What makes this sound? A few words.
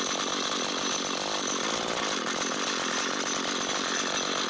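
string trimmer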